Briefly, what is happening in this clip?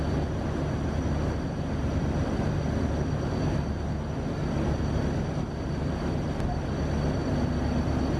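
Steady low, throbbing drone of boat engines under the loud rush of churning water, spray and wind as a river passenger launch runs at speed through rough water.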